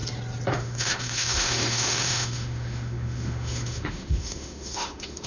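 Plastic wrap crinkling as it is peeled back from a bowl of apple filling, with a spoon clicking against the bowl. A faint low hum runs underneath and stops about three and a half seconds in.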